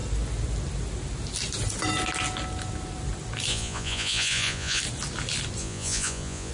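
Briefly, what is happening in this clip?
Slime squeezed out of a rubber balloon into a glass bowl: scattered wet squishes and small clicks and crackles of the balloon being handled.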